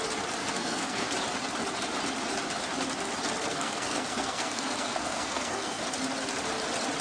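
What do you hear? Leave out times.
Steady hiss of rain and small hail falling on the yard, with a bird cooing in short low notes repeated at intervals.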